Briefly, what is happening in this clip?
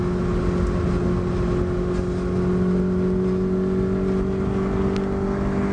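Naturally aspirated Honda K24 four-cylinder with individual throttle bodies, heard from inside the Lotus Exige's cabin, pulling hard on track at a steady high pitch.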